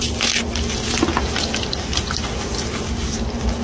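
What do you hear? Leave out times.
Hands crushing and crumbling crunchy dyed powdery blocks: an uneven crackle of breaking, gritty material with scattered sharp snaps as pieces break off, a few of them louder than the rest.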